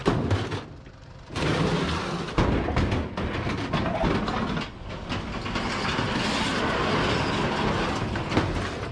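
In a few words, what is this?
washing machine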